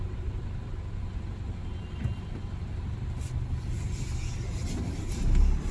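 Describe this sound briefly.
Car cabin sound in heavy rain: a steady low rumble of the car and traffic, with faint ticks of rain on the windscreen.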